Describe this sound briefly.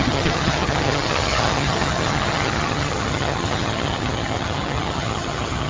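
Articulated city bus driving past close by and pulling away, its engine humming under a steady hiss of tyres on the wet road.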